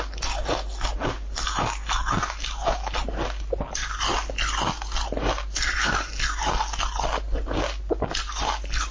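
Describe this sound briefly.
Close-miked crunching and chewing of frozen green sweet ice balls.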